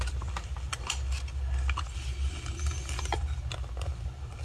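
Light clicks and taps of plastic model kit parts being handled and pressed together while test fitting, with a couple of sharper clicks.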